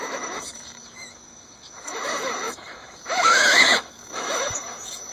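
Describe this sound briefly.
Electric drivetrain of an RC rock crawler, a Tekin Pro4 3300kV brushless motor on a Mamba Max Pro ESC geared 11/54 on 3S, creeping through loose sand with a thin steady high whine.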